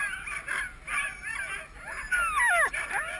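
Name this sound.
dog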